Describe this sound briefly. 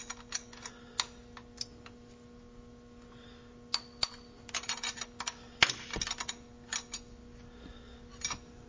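Metal hand tools clicking and clinking against the engine's valve train as the rocker adjusters and jam nuts are worked, in scattered sharp ticks.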